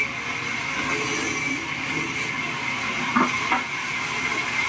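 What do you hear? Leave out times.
Homemade bandsaw mill running steadily without cutting: a continuous machine whine with a constant high tone over a rushing hiss.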